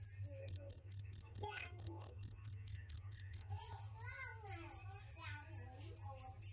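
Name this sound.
cricket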